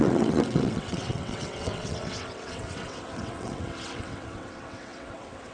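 Saito FA-62 four-stroke glow engine turning a 13x6 propeller on an RC plane in flight, running at a steady throttle. It is loudest at the start as the plane passes close, then fades as it flies away.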